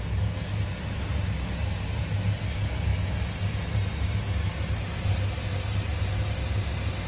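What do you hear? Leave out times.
Steady machinery hum with a hiss from a running graphite machining cell, the Hwacheon G1 machining center and its robot workpiece loader.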